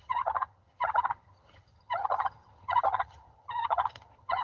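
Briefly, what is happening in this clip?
A domestic tom turkey gobbling over and over.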